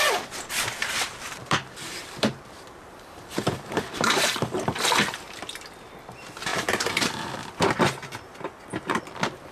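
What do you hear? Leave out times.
Plastic portable camping toilet being handled: its lid and fittings rubbing, scraping and clicking in short separate bouts.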